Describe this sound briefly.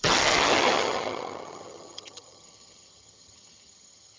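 Eight shots from an original Colt 1860 Army .44 black-powder cap-and-ball revolver loaded with paper cartridges.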